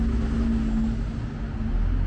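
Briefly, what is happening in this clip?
City street traffic.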